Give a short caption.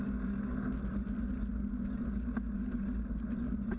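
Steady ride noise from a camera mounted on a moving mountain bike: the knobby tyre humming on asphalt with wind rush and a low rumble.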